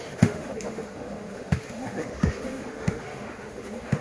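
A volleyball bouncing on the hard court between rallies: a few separate dull thumps at uneven gaps, the first the loudest, over faint crowd voices.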